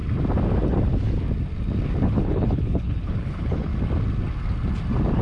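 Wind buffeting the microphone aboard a fishing boat trolling on open water, over the steady low running of the boat's motor.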